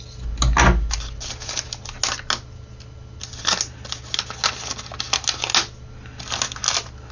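A product wrapper being torn open and crinkled by hand in a string of irregular crackles, with a dull thump about half a second in.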